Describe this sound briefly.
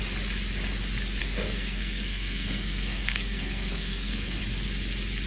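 Smoked streaky bacon sizzling faintly in its rendered fat in a frying pan: a soft steady hiss with a few small crackles.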